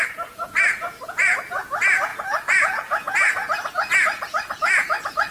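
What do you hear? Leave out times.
Animal calls.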